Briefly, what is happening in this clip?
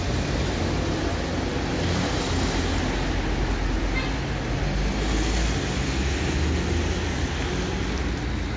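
Steady low rumble of city traffic.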